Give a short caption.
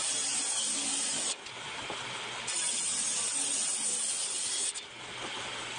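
Table saw ripping old wooden boards: the cutting noise comes in three long stretches, with the saw running more quietly between them.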